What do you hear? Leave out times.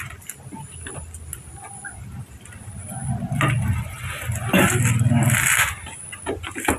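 Baby monkeys scuffling and playing on a rug: scattered light clicks and taps.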